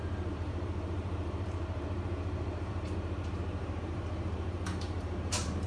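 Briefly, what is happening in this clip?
A steady low hum fills the small tiled bathroom.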